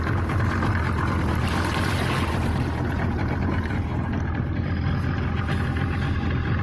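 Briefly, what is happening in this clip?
Boat's outboard motor running steadily at low trolling speed, a low even drone, with water rushing along the hull.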